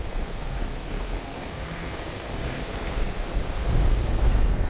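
Wind blowing across the nest camera's microphone: a steady loud hiss with a low buffeting rumble that grows somewhat stronger in the second half.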